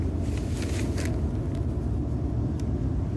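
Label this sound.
wood fire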